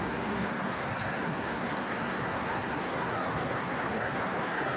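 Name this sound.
floodwater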